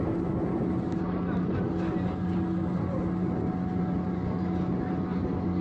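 Ship's deck machinery running with a steady low hum while a towing hawser is recovered, with faint crew voices and some wind on the microphone.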